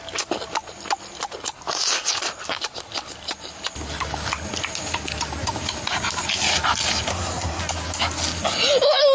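Wet chewing and lip-smacking clicks of a boy eating cooked squid. About eight and a half seconds in, he gives a long, high, wavering hum of delight.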